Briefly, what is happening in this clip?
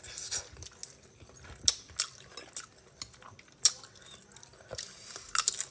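Close-miked eating: noodles slurped and chewed with wet mouth smacks and clicks in short, irregular bursts, along with chewing of shell-on shrimp.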